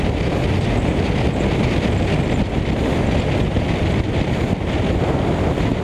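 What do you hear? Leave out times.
Wind buffeting the microphone of a camera mounted outside a moving Lincoln Mark VIII, with a steady rumble of road and tyre noise.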